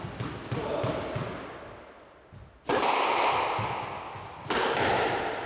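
A squash ball cracking off rackets and walls roughly every two seconds. Each hit is sharp and sudden and rings on in the court's long echo before fading.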